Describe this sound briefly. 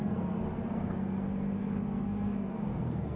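Solaris Urbino 18 articulated city bus driving.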